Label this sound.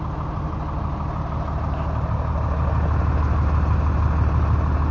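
tractor engine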